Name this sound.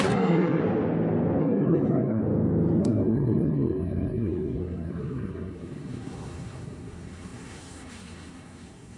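firecracker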